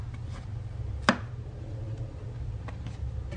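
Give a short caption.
Books being handled and set down on a wooden bookshelf.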